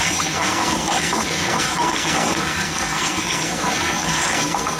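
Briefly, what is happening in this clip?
Wooden gears of a hand-turned cycloid drawing machine running without a break: a steady rattling whir of meshing teeth with many small clicks.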